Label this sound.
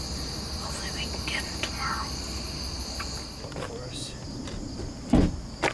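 cricket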